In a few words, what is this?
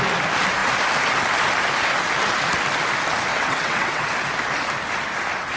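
applause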